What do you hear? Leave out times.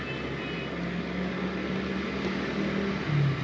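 Steady low rumbling background noise.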